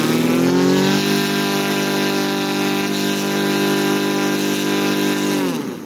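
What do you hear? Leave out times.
Saito FG-60R3 three-cylinder four-stroke radial engine on an RC Bearcat model running at low throttle.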